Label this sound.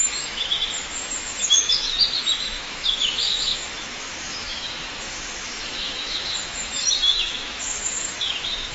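birds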